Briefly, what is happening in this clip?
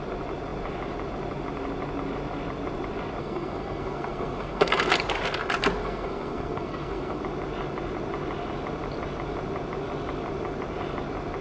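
Slide projector running, its fan and motor humming steadily.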